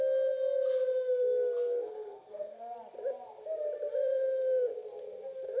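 Collared dove cooing in long, drawn-out notes, each held about two seconds and sagging slightly in pitch at its end, with short wavering breaks between them.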